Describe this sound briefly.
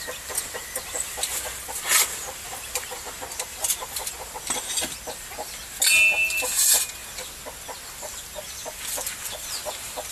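Chickens clucking softly and intermittently.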